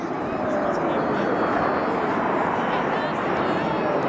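Jet roar from the Red Arrows' formation of BAE Hawk T1 trainers, a steady rushing noise with faint falling tones, mixed with people talking.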